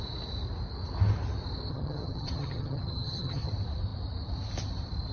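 Crickets trilling steadily in one continuous high note, over a low rumble, with a single sharp click near the end.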